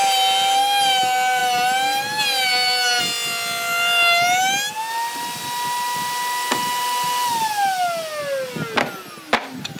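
A power tool's motor whining at high speed, its pitch dipping and recovering as it works, then winding down steadily after it is switched off. A few sharp knocks follow near the end.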